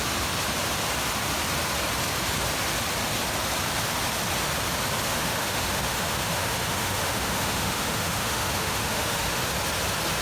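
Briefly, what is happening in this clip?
Creek water rushing steadily over rocks and a small waterfall spilling off a flat rock ledge.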